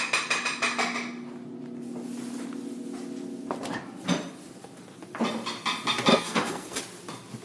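A frozen pizza box and other items being handled and pushed into a fridge-freezer, with knocks and rattles at the start and a run of clattering about two thirds of the way in. A low steady hum sounds under the first few seconds.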